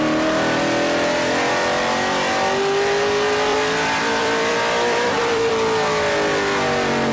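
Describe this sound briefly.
Ford Mustang race car's engine heard from inside the cockpit at full racing pace.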